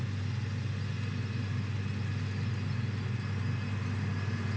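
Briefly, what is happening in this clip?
Case IH Steiger 9330 articulated four-wheel-drive tractor's 8.3-litre Cummins six-cylinder turbo diesel running steadily while pulling a hay merger, growing gradually louder as the tractor approaches.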